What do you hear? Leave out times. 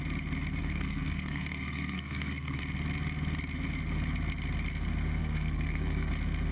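Chinook Plus 2 ultralight's engine and propeller running loudly at a steady speed.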